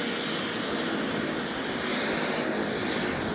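MQ-9 Reaper's turboprop engine running as the drone taxis: a steady, high rushing whine with a faint hum beneath, cutting off just before the end.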